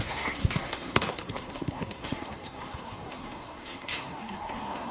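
A horse galloping in a barrel-racing run, its hooves striking the arena dirt in a fast, uneven run of hoofbeats. The beats come thickly at first and thin out over the second half.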